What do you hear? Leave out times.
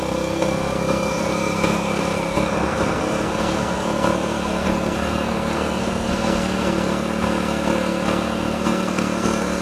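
An engine or motor running steadily with a constant hum.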